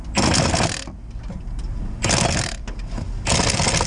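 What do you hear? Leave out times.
Power tool driving a bolt in the gearbox mount bracket through a socket on a long extension, run in repeated bursts.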